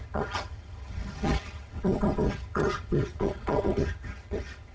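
Dry-erase marker squeaking and scraping on a whiteboard in many short strokes as words are written, sparse at first and denser and louder from about two seconds in.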